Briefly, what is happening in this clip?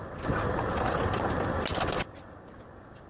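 Irregular clicks, rattles and knocks of metal and plastic parts being handled as a tri-fuel propane carburetor and its air filter housing are fitted onto a small generator engine.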